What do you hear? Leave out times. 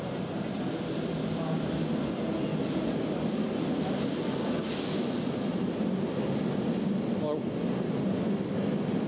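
Locomotive-hauled passenger train pulling into the station.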